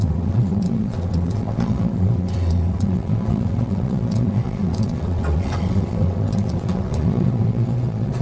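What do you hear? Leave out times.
Czech Railways class 854 diesel train running along the line, heard from the driver's cab.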